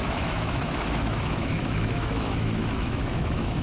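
Mil Mi-17 military helicopters running on the ground with rotors turning: a loud, steady turbine and rotor din with a thin high whine, before take-off.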